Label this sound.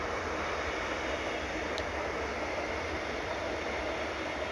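train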